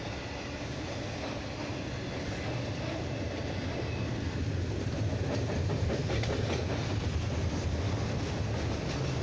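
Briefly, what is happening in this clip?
Norfolk Southern intermodal freight train's double-stack well cars rolling past.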